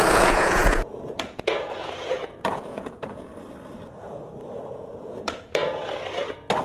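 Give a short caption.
Skateboard wheels rolling on concrete, loud with a low rumble, broken by sharp pops and board impacts.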